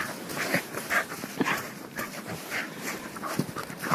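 Two Pyrenean Shepherd dogs play-wrestling in snow: faint scuffling and short noisy sounds, a few each second.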